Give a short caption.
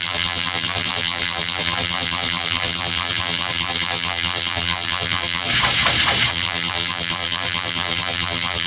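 3D-printed compressed-air engine running fast and steadily: a loud hiss of exhausting air chopped into rapid, even puffs.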